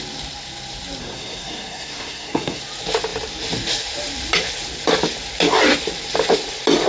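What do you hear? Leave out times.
Food frying in a pan while a utensil stirs it, with irregular scrapes and clinks against the pan over a faint steady sizzle.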